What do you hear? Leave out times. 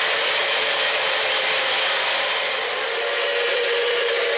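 3-rail O-gauge model trains running on the layout's track: a steady rolling rumble and clatter.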